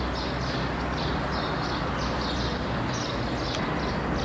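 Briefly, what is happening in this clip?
Steady low rumble of a car on the move, engine and road noise heard from inside.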